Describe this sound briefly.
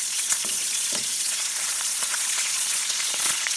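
Fish frying in hot oil in a frying pan on a camp stove.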